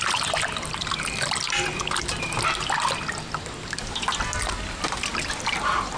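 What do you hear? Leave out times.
Water splashing and trickling in a metal basin as hands rub and rinse whole squid, with irregular small splashes and drips.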